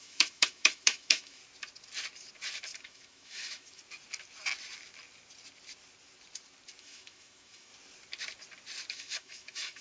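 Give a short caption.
Spent developer powder being shaken out of a Ricoh copier developer unit (Type 24) onto newspaper during a developer change: irregular pattering and rustling.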